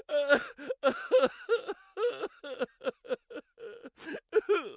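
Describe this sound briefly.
A person's voice making a string of wordless vocal sounds, some drawn out.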